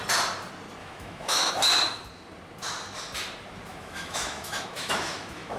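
PING G410 Plus titanium driver striking a golf ball about one and a half seconds in: a sharp metallic crack with a brief ring. Several fainter knocks and clicks come before and after it.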